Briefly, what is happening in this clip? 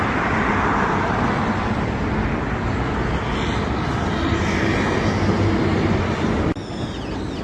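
Road traffic on a city street.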